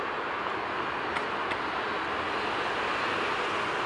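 Boeing 787 Dreamliner's Rolls-Royce Trent 1000 turbofans at take-off thrust as the airliner lifts off and climbs away: a steady, loud rush of jet noise.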